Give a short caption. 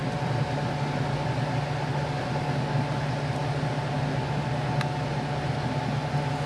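Boat engine idling steadily: an even, unchanging low hum with a faint steady whine above it.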